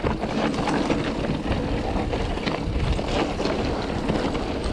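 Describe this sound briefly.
Mountain bike riding down a rough descent.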